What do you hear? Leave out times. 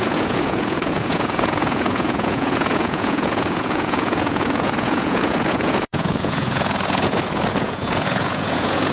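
CH-53E Super Stallion heavy-lift helicopter hovering low, its three turboshaft engines and seven-blade main rotor running steadily, with a thin high whine over the rotor noise.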